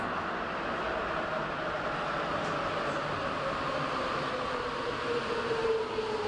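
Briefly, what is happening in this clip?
Subway train pulling into an underground station and slowing, a steady rumble of wheels on rail with a whine that falls steadily in pitch as it decelerates.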